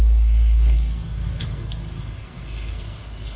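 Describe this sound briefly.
Espresso machine pump running with water flowing through the E61 group head.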